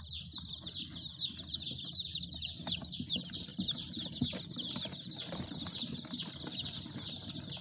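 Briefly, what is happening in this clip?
A crowd of brooding desi chicks peeping without pause, many high-pitched falling peeps overlapping.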